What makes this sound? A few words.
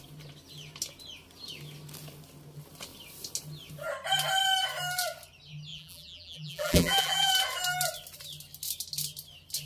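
rooster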